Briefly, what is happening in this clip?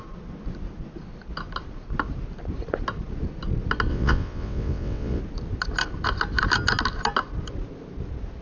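Scattered clicks and taps.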